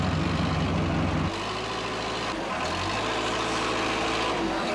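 Heavy mobile crane's diesel engine working hard with a pulsing beat, then dropping to a lower, steadier running about one and a half seconds in. The 14-ton crane is getting stuck in the soft lawn.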